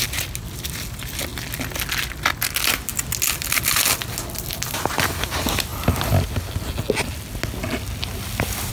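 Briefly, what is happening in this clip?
Faced insulation and wax comb being torn and pulled down by hand.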